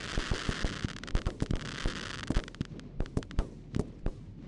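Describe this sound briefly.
Fireworks display fired at close range: rapid bangs of shells launching and bursting.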